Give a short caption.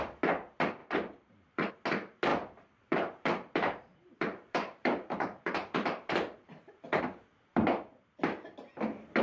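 Tap shoes striking a portable wooden tap board.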